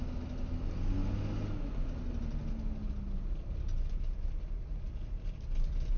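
Dodge RAM 2500's Cummins inline-six turbo diesel heard from inside the cab while driving: a steady low rumble, with a humming tone that fades out about three seconds in.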